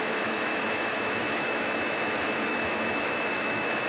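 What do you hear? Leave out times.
Household vacuum cleaner running steadily with a constant whine, its hose fitted with a grooming comb being drawn through a Siberian husky's coat to suck up shed fur as it brushes.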